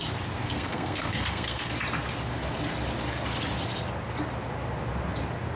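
Kitchen tap running into a sink as hands are rinsed under it, with splashing. The water stops about three and a half seconds in.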